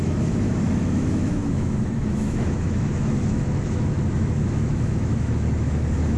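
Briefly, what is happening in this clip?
MWM 6.12 TCE six-cylinder turbodiesel of a VW 17.230 EOD bus running under way, a loud steady low drone whose pitch rises and falls a little as the bus pulls, heard from inside the bus. Three short faint high hisses come through at spaced intervals.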